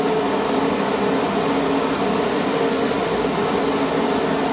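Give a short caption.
Exhaust fans of an HS-E550BLK hobby spray booth switched on at maximum speed.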